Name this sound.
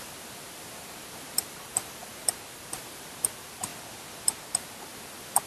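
computer mouse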